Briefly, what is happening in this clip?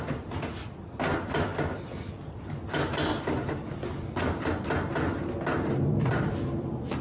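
Fingertips pressing and patting pizza dough out on a wooden board: a string of irregular soft taps and thumps.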